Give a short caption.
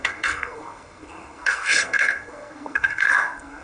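Metal spoon scraping and clinking against a plate while scooping up rice: a string of about ten short, sharp scrapes, some in quick pairs.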